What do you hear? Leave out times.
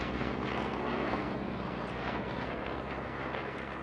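The engines of an Avro Tutor and a de Havilland Tiger Moth droning together as the two biplanes fly past in formation. The Tutor has an Armstrong Siddeley Lynx seven-cylinder radial; the Tiger Moth has a Gipsy Major four-cylinder inline.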